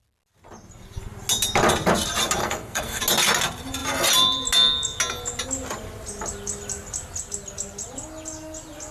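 Metal clinks and taps, several with a brief ring, as a steel ruler and square steel tube are set down and handled on a workbench. They are loudest in the first half and settle into lighter ticks, with faint chirping underneath.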